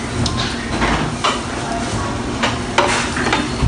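Restaurant background noise with several sharp clinks of dishes and utensils, the loudest about three seconds in.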